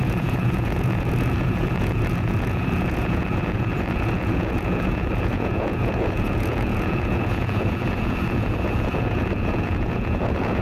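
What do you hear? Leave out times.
Wind rushing over an action camera's microphone on a moving road bike: a loud, steady rumble with no let-up.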